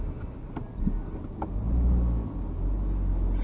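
Car cabin noise while driving: a steady low rumble of engine and tyres that swells briefly in the middle, with a couple of light clicks.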